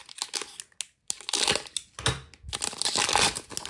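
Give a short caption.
Footy Stars foil trading-card pack wrapper being crinkled and torn open by hand: a long run of irregular crackling and tearing.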